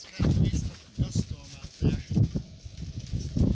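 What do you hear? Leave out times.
Wind from a strong storm hitting the microphone in irregular loud low gusts.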